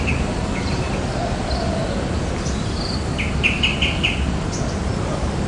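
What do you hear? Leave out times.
Yellow-vented bulbuls and other birds calling in the trees.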